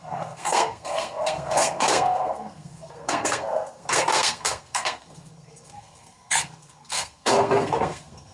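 A series of sharp knocks and clatters, about a dozen and irregularly spaced, with the loudest cluster near the end.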